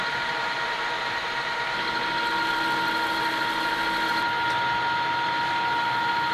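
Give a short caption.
Metal lathe turning a turntable platter: a few scattered clicks and knocks of the part being handled.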